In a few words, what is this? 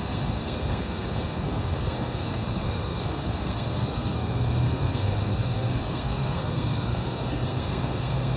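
insects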